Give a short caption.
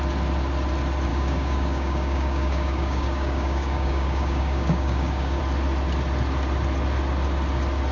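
A miniature park train running along its track: a steady engine drone with a strong low hum.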